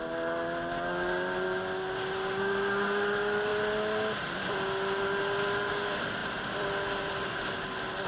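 Sportbike engine under way: the note drops at a gear change, climbs steadily as the bike accelerates through the gear, drops again at the next upshift about four seconds in, then holds a steady cruise.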